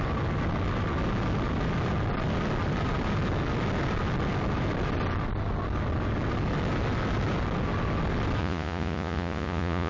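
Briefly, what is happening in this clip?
Loud, steady rush of wind on the microphone with road noise while riding a bike at speed, and a faint steady whine underneath.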